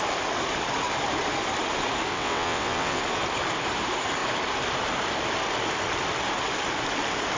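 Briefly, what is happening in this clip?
Water of a shallow, rocky stream rushing steadily over stones.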